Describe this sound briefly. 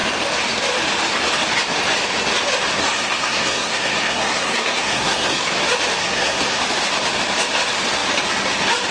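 Covered hopper cars of a freight train rolling past: a steady rush of steel wheels on rail.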